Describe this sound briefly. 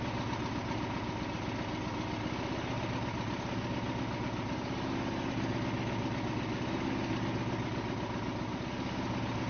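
Small single-cylinder walk-behind lawn mower engine running steadily at constant speed, lubricated with car wax in its crankcase in place of oil.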